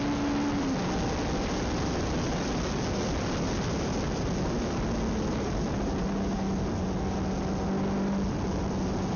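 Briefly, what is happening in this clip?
Honda S2000's four-cylinder engine heard from inside the cabin, pulling hard on a track lap.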